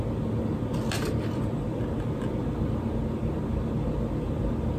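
Steady low hum of room tone, like a fan or air conditioner running, with a brief sharp click about a second in.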